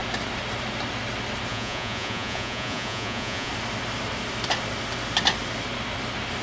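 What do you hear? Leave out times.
A knife clicking sharply against a stainless steel bowl a handful of times as boiled eggs are cut in it, over a steady mechanical hum.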